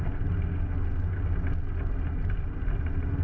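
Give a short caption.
Rotec R3600 nine-cylinder radial engine of a biplane running at low power as the aircraft rolls on grass, a steady low drone.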